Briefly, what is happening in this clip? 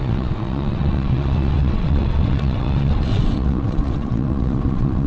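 Low rumble of wind on a fur-covered microphone and bicycle tyres rolling on tarmac while riding.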